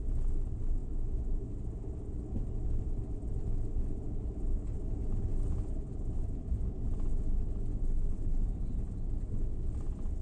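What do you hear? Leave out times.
Suzuki Every Wagon kei van with its 660 cc three-cylinder engine driving along: a steady low rumble of engine and road noise.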